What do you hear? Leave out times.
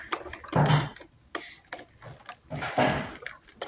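Packing tape being picked at and pulled off toy packaging in short, irregular scraping rips and rustles.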